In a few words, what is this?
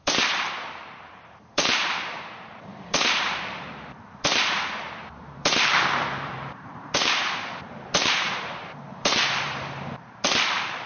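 rifle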